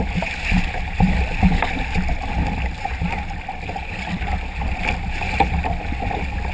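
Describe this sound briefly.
Water rushing and splashing along the hull of a Hobie Tandem Island kayak-trimaran under way: a steady wash over a low rumble.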